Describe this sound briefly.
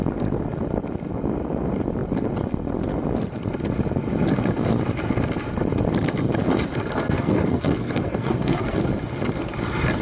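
Dog sled moving along a snowy trail: the runners scrape and hiss on the snow, with frequent knocks and rattles from the sled, and wind on the microphone.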